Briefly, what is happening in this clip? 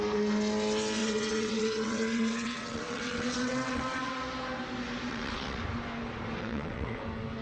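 Racing car engine running at a steady note on track.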